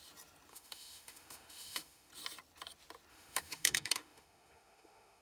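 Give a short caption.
Hands working the plastic engine cover and unscrewing the oil filler cap on a 6.7 Cummins diesel: faint scattered clicks and scrapes of plastic.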